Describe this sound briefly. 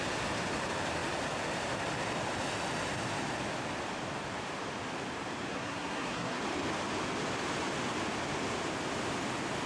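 Sea surf washing over a rocky shore.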